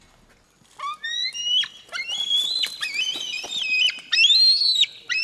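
Eagle calling: a string of high, whistled calls, several in a row, each rising, holding and then dropping, starting about a second in.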